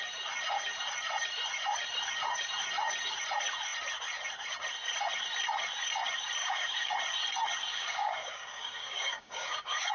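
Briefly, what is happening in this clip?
An oiled two-sided sharpening stone rubbed back and forth in quick, even strokes over the machined flat of a metal lathe compound, stoning down a high spot, with a steady high ringing under the strokes.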